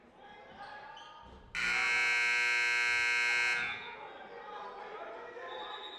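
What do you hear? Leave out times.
Basketball being dribbled on a gym floor amid indistinct players' and spectators' voices in an echoing hall.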